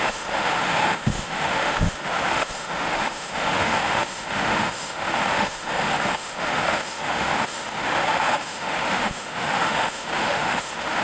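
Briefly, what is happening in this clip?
Electric motor spinning a grinding disc on a homemade table-saw arbor, with a short rasp of metal grinding each time a bandsaw blade tooth is pressed against the disc, one tooth after another in a steady rhythm, as the blade is sharpened.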